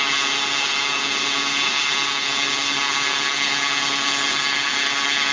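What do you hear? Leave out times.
Electric arc welder buzzing steadily as it runs a weld bead along a metal seam.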